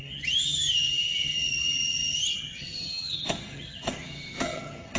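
A loud whistle that glides up and is held on one steady pitch for about two seconds, followed by a shorter, higher whistle. In the last two seconds come a few sharp knocks.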